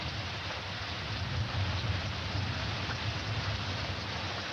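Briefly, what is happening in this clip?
Tropical rain pouring onto rainforest foliage, a steady hiss.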